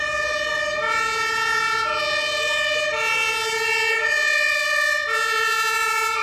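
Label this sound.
siren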